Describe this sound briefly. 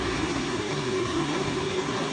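Steady electric drone and hum of a Tullu-type domestic monoblock water pump running, lifting the supply water, with a couple of soft knocks from the meal plate.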